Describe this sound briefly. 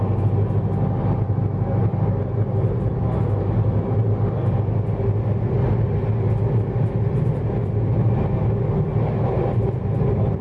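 Steady running noise of a Shatabdi Express passenger train heard from inside the coach: a deep, even hum with rumble from the wheels and track.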